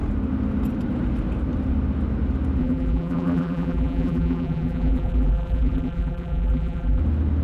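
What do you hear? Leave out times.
Steady engine and tyre rumble of a moving car, heard from inside the cabin.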